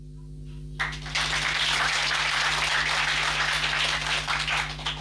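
Applause, dense overlapping hand claps from a group of listeners, starting about a second in and dying away near the end, over a steady low electrical hum.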